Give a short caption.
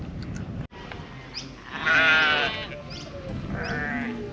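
Sheep bleating.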